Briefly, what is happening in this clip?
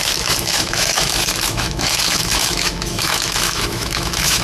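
Parchment paper lining a loaf tin crinkling and rustling as hands fold and tuck it around the shaped bread dough: a busy run of crisp crackles.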